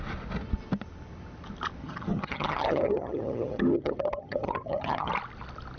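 Water splashing and gurgling with scattered knocks, busiest and loudest in the middle, where a wavering gurgling tone rises and falls.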